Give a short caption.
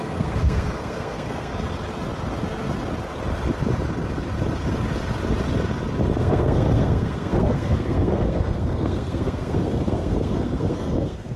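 Kubota farm tractor's diesel engine running steadily under load as it pulls a rotary tiller through flooded paddy mud.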